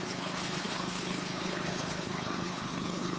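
An engine running steadily: an even hum with a hiss over it.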